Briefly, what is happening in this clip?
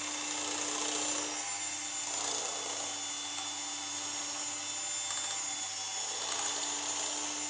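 Electric hand beater running steadily as it whips the ice-cream base of cream, mango and condensed milk.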